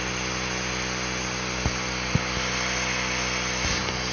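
Creality Falcon 2 laser cutter running a cut, with its built-in air-assist pump switched on and blowing air through the laser head with a steady hiss and hum. Two faint ticks come about two seconds in.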